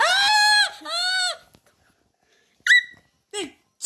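A child's voice letting out two long, high-pitched cries that rise and fall in pitch, then a short sharp yelp about two and a half seconds in: play-acted screams of fright.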